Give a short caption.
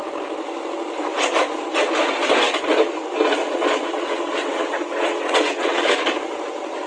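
JCB backhoe loader's diesel engine running steadily under load while its rear bucket digs and scrapes into stony ground.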